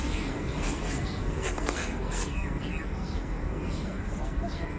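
Scattered short bird chirps over a steady low background rumble, with a few faint clicks.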